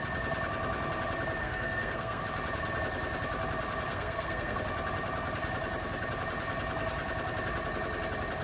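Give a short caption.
A KAI diesel locomotive approaching along the line: a steady mechanical clatter with a few constant high tones over it, holding level throughout.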